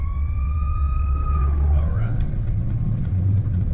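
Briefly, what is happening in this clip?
Inside the cabin of a 1981 Camaro Z28 with a 6.0-litre LQ4 V8 and T-56 six-speed: a high whine falls slowly.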